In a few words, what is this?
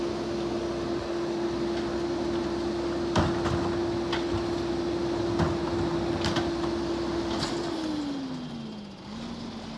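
garbage truck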